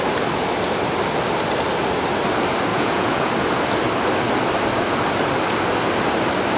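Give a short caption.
Steady rushing of running water, even and unchanging.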